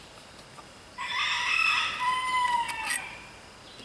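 A rooster crowing once, a single call of about two seconds starting a little over a second in, its pitch falling at the end.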